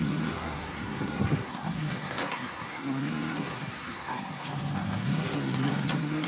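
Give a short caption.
Farm tractor's engine revving up and down over and over as the front-end loader lifts logs, with a few sharp knocks.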